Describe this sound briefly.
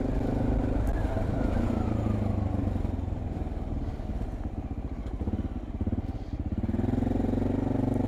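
Motorcycle engine pulling through city traffic. The revs climb in each gear and drop back at each shift.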